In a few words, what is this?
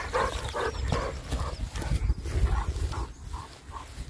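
dog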